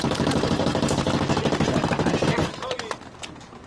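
A drum roll of rapid hand slaps on a plastic folding table, stopping abruptly about two and a half seconds in.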